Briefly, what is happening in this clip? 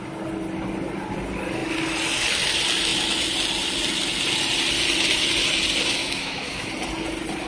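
Center-filled snack extrusion production line running.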